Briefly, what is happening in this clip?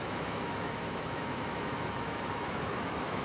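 Heavy hydraulic machinery running steadily under load: an excavator's diesel engine and hydraulic drive head turning a steel ground screw into frozen ground. A thin high whine rises out of the din a few times and fades again.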